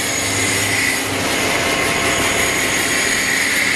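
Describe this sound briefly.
Self-serve car wash pressure wand spraying water onto a car, a steady hiss with a high whine.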